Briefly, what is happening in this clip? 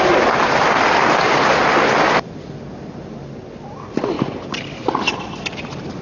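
Tennis rally on a hard court.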